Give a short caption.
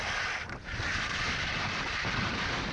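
Wind buffeting a helmet-mounted action camera's microphone as a skier runs down a steep piste.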